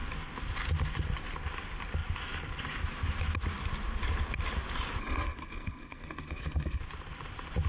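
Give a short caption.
Mono-ski (sit-ski) running over packed snow: a steady scraping rush of the ski on the snow, with irregular knocks and clatters and low rumbling surges as it turns and the outriggers touch down.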